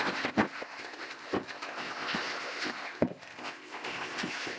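Hooked shark thrashing at the side of a boat, churning the water into continuous splashing, with a few sharp knocks along the way.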